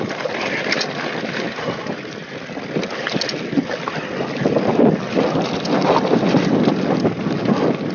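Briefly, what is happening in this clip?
Wind buffeting the microphone and mountain-bike tyres rolling fast over a dirt trail on a downhill run, with irregular bumps and rattles from the bike over rough ground.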